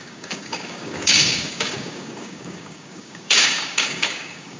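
Sharp cracks and knocks from a kendo bout: two loud strikes about two seconds apart, the second about two thirds of the way in and followed quickly by a couple of smaller clacks, each echoing briefly in a large hall.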